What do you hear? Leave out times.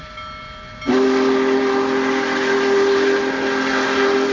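Union Pacific Big Boy 4014's steam whistle.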